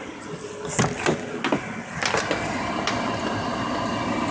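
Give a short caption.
Car seat being adjusted: a few sharp clicks and knocks.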